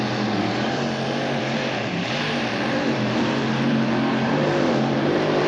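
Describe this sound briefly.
Vehicle engines running and revving loudly, the pitch rising and falling.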